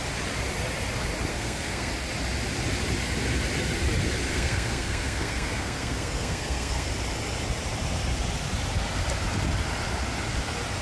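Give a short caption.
Steady wind noise buffeting the microphone, an irregular low rumble under a constant rushing hiss.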